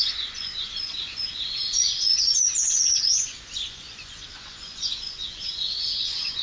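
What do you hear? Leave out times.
Small songbirds singing and chirping.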